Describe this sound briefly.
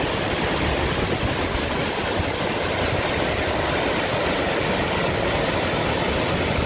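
Waterfall pouring into a rock plunge pool: a steady, even rush of falling water.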